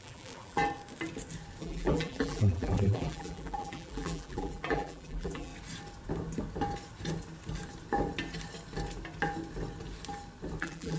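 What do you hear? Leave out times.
Shallots, garlic and fennel seeds sizzling in oil in a stainless steel pan while a spatula stirs them, with frequent scrapes and clicks of the spatula against the metal.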